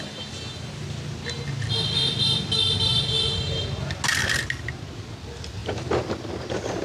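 A die-cast toy car being handled over a tub of water: a single sharp hit about four seconds in, then water sloshing as a hand reaches into the tub. A high pulsing tone sounds in the background earlier on.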